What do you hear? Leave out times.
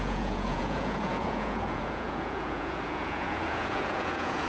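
Road traffic.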